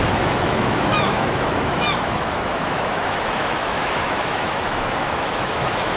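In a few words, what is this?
sea waves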